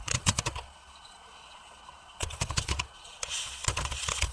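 Computer keyboard being typed on: three quick runs of keystrokes with short pauses between them.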